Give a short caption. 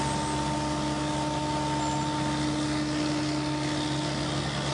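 TYMCO Model 600 regenerative air street sweeper at work, its engine and air blower running steadily with a hum of several steady tones.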